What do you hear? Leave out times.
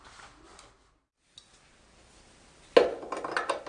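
Pliers gripping and twisting a stripped screw out of a plasma TV's metal back panel: irregular metallic clicks, clinks and short scrapes as the jaws bite, slip and turn on the screw head.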